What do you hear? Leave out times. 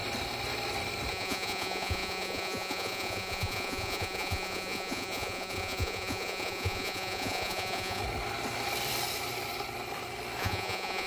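A steady motor hum with several fixed tones.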